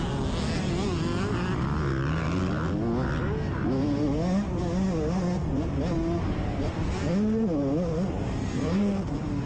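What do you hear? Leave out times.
1999 Yamaha YZ125 single-cylinder two-stroke motocross engine, ridden hard under racing load. Its pitch swings up and down constantly as the throttle is opened and closed.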